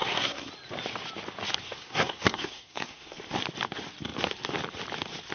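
Thin plastic sheeting crinkling and rustling in irregular crackles as a homemade plastic shelter on bamboo stakes is slid down over a tomato seedling, with straw mulch rustling under it.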